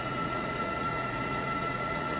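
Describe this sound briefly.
Steady interior noise of an MH-53E Sea Dragon helicopter in flight: a loud drone with several steady high whining tones from its three turboshaft engines and drive train.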